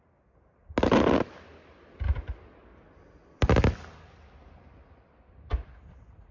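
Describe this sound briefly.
Daytime fireworks shells bursting.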